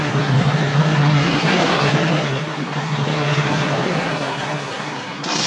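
Ship's engines droning in reverse under a steady rush of churning water, with a short hiss near the end.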